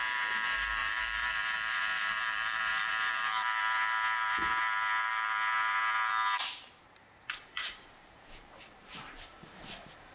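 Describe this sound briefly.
Cordless hair clipper running with a steady motor hum as it cuts a fade.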